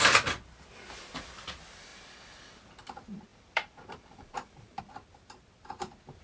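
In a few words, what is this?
hand tools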